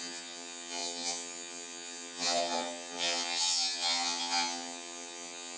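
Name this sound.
pot lid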